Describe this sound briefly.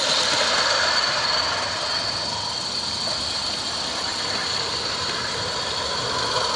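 Garden-scale live-steam model locomotives running trains on the track, heard as a steady hiss with high, thin tones that drift in pitch.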